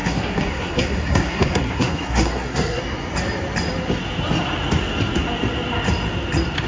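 London Overground Class 710 electric train rolling slowly past, its wheels clicking irregularly over rail joints and pointwork. A faint high wheel squeal joins in about halfway through.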